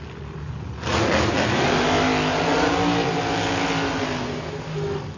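Supercharged gasser drag car's engine idling, then revving hard through a burnout about a second in, with the rear tires spinning and smoking. After about four seconds it drops back to a steady idle.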